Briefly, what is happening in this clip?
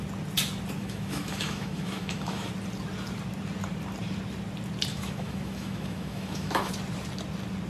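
Chewing and biting of French-bread hoagie sandwiches close to the microphone: scattered short wet smacks and crunches over a steady low hum.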